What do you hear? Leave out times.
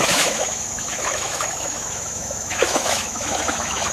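Water splashing and sloshing in shallow water.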